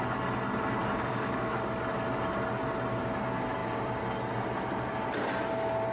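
Blanchard No. 18-36 vertical-spindle rotary surface grinder running, its magnetic chuck turning under the spinning segmented wheel. It gives a steady mechanical hum with a steady whine over it, and two sharp clicks come near the end.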